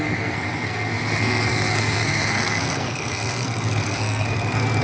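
Engines of multi-engine modified pulling tractors running loud and steady, a deep hum under a faint high whine.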